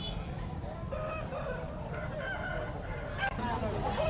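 A rooster crowing, drawn out in several pitched segments, over a steady low background rumble.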